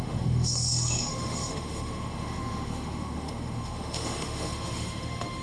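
BMW E39 530d's three-litre M57 straight-six diesel running at low speed as the car rolls forward, a little louder for a moment about half a second in, with a short high squeak at the same moment.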